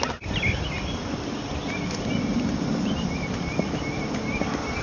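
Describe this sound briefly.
Muffled hoofbeats of a barefoot Tennessee Walking Horse gaiting on grass, under birds chirping in short repeated notes.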